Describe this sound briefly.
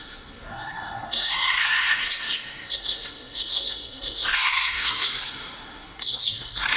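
Macaws in flight giving a long series of loud, harsh squawks, one after another with short gaps, echoing in a large hall.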